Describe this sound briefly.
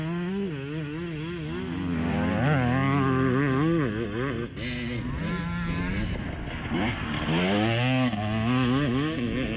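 Enduro motorcycle engine being ridden hard on a dirt track, its pitch repeatedly rising and falling as the rider opens and closes the throttle through the turns.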